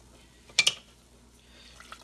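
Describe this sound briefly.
Milk being added to a hot roux in a saucepan and stirred: liquid sloshing, broken by about four sharp knocks of utensils against the pan.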